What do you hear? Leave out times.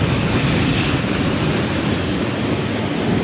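Wind and sea surf: a steady rushing noise.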